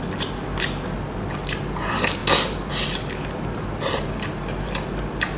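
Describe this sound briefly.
Close-miked mouth sounds of a person eating sauced seafood by hand: irregular wet clicks and smacks of sucking and chewing, over a steady low hum.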